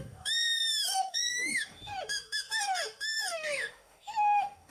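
German shepherd puppy whining in a string of short, high whines that rise and fall in pitch.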